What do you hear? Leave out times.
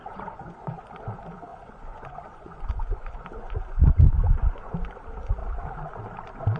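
Muffled underwater sound picked up by a camera held below the surface while snorkelling: a steady dull wash of water with irregular low thumps and sloshes from the swimmer's movement.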